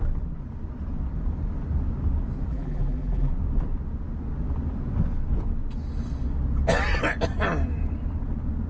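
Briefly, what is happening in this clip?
Car driving slowly, a steady low rumble of road and engine noise.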